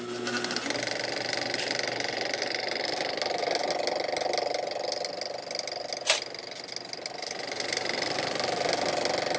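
A steady, fast mechanical rattle that starts suddenly just after the beginning, with a single sharp click about six seconds in.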